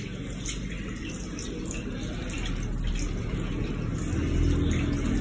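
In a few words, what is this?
water spray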